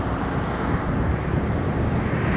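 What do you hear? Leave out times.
Car driving at highway speed.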